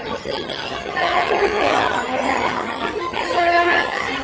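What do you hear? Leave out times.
Speech only: girls talking over one another, with chatter from the crowd around them.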